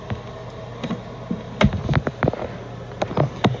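A few sharp clicks and knocks of a plastic telephone being handled, a cluster of them about halfway through and a few more near the end.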